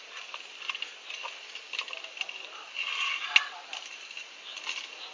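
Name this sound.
clam shells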